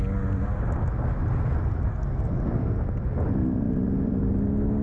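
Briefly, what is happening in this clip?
Dirt bike engine revving hard and easing off repeatedly.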